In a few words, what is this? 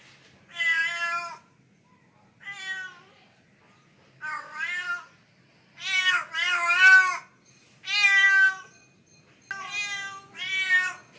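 cat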